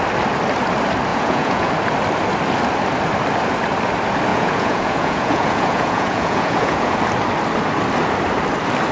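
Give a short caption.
Fast-flowing shallow creek rushing over rocks, a steady, even rush of water.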